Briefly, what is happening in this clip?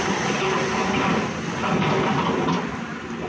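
Loose rock and rubble pouring down a quarry cliff face into water: a rough, rumbling clatter with scattered sharp knocks.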